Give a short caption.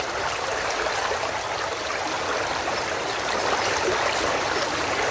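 Muddy stream water rushing and gurgling through a breach in a beaver dam, steady throughout.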